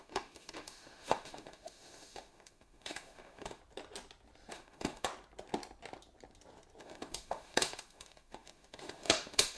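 Scissors cutting through a stiff, sealed plastic blister pack: irregular sharp snips, with the plastic crackling and crinkling as it is cut and bent open.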